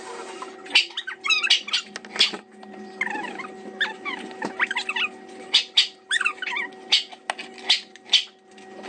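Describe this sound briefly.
Dogs whining and whimpering in wavering high pitches while waiting for their food, with many short sharp clicks and knocks and a steady low hum underneath.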